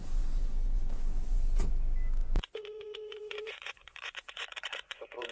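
Steady vehicle noise with a low hum, cut off abruptly about two and a half seconds in. Then, over a phone's loudspeaker, one ringback tone: a steady single tone lasting about a second while the call to the police duty line rings. Faint voices follow on the line.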